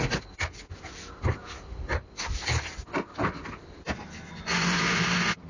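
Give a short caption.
Plastic household items being handled: a plastic bag rustling, and bottles and plastic containers knocking and clicking against one another.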